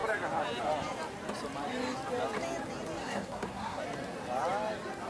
Flexeiras, Ceará, Brazil - Crazy tour guide presents the Flexeiras Beach
Crazy tour guide presents the Flexeiras Beach.